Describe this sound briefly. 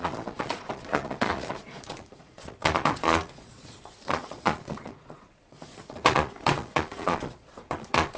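Ribbed plastic dust-extraction hose rubbing and scraping as it is twisted and pushed over a plastic pipe fitting, in irregular short bursts.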